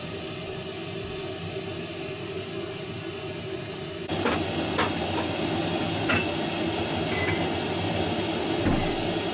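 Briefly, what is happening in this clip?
Camping gas cylinder burner hissing steadily under a steel teapot, with scattered clinks and knocks of metal and dishes.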